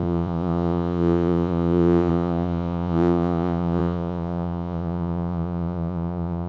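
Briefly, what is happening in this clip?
Motorcycle engine running under way, its note rising and falling several times as the bike speeds up and eases off.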